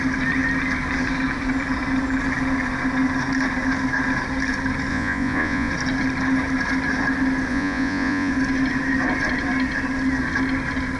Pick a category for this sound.
Soundscapes > Nature